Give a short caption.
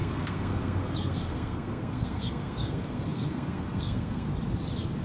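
Wind rumbling on the microphone.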